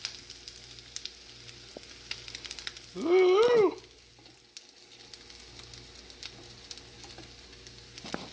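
Salmon fillet frying in butter and olive oil in a nonstick pan: steady sizzling with small spitting crackles. About two and a half seconds in, a loud, short pitched sound rises and falls for under a second.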